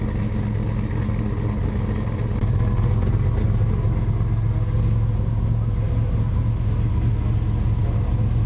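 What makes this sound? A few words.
truck engine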